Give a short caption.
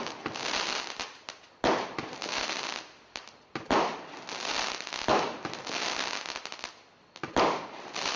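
Black Cat Centurion 105-shot barrage cake firing in sequence from its single ignition.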